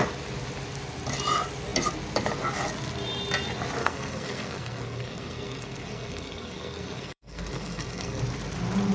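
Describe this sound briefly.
A spatula stirring and scraping spiced fish roe in a steel karai, with irregular clicks and scrapes of the spatula on the metal over a steady frying sizzle.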